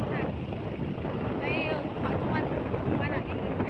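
Heavy wind rushing over a phone microphone on a moving motorcycle, steady throughout, with brief bits of a voice about halfway through and near the end.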